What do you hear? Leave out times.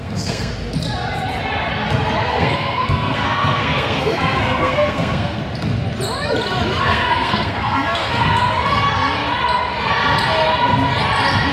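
Basketball game in a gym: the ball bouncing on the hardwood, sneakers squeaking and indistinct voices from players and spectators in the echoing hall.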